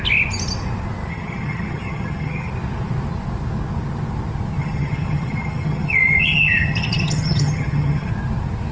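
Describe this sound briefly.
Male Eurasian blackbird singing.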